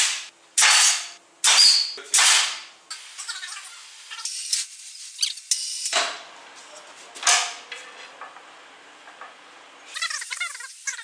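Short, loud bursts of workshop tool noise: four in quick succession about a second apart, each dying away, then two more a few seconds later.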